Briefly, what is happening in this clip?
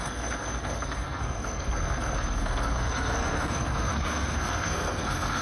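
Manual galvanised steel roller shutter being raised by hand: its slats rattle steadily as the curtain winds up.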